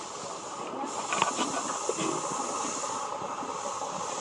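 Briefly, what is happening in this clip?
Small steam locomotive standing at the platform and hissing out steam, a steady hiss that swells and fades in places, with a few faint clicks and knocks.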